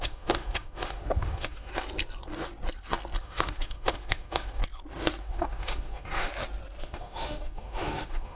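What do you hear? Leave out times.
Frozen ice being bitten and chewed close to the microphone: a dense, continuous crunching of sharp cracks and crackles.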